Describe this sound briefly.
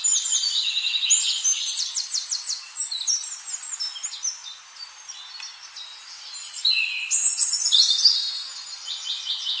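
Songbirds chirping and trilling, in bursts of fast, high, repeated notes that come and go.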